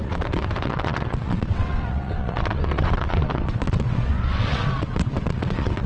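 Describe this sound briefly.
Aerial fireworks display: a rapid, dense run of bangs and crackling from bursting shells over a continuous low rumble.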